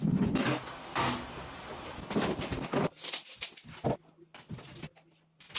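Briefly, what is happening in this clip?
Handling noises from fitting a built-in oven: a string of clicks and knocks from plastic tool cases and fittings.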